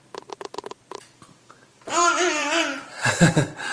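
A toddler babbling in a warbling voice whose pitch wobbles up and down for under a second, about two seconds in, followed by a short burst of laughter. A quick run of short clicks comes in the first second.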